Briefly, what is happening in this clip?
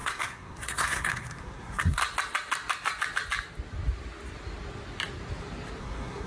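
Candy-coated chocolates rattling against the walls of a small plastic cup as it is shaken, in fast runs of even clicks broken by stretches of continuous rattling.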